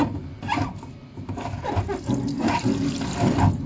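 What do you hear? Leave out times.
Water draining through a bathtub's pop-up waste, gurgling and splashing in irregular bursts.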